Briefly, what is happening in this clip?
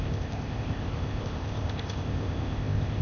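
A steady low rumble, like a running vehicle.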